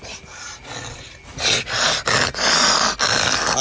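A person making harsh, rasping growling noises. It starts about one and a half seconds in, lasts about two seconds, and carries no clear pitch.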